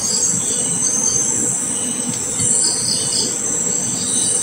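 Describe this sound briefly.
Crickets chirping faintly in a steady, high, pulsing trill, with shorter chirps coming and going.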